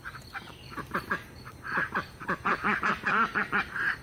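Domestic ducks quacking in a run of short quacks, sparse at first and then several a second from about halfway through.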